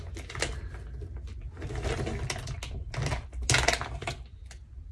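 A clear plastic bag of wax melts crinkling and rustling in a scatter of light clicks as it is handled, with sniffing.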